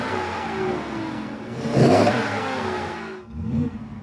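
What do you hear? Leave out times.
Ford F-150's 5.0L Coyote V8 revved at a standstill through its exhaust: first on the stock exhaust with two long revs that rise and fall.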